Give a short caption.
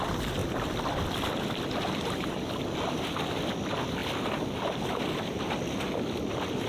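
Legs wading through shallow water, a steady run of splashing with each stride.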